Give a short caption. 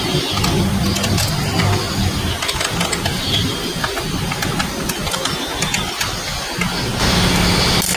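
Small clicks and taps of hands handling a laptop's plastic base.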